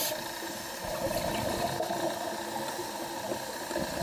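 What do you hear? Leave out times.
Scuba diver breathing through a demand regulator underwater.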